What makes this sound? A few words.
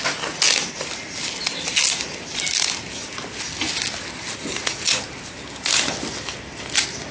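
scissors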